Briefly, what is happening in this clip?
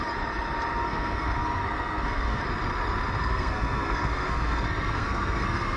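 Racing kart's engine at high revs under full throttle, heard from the driver's seat, its pitch climbing slowly as the kart gathers speed.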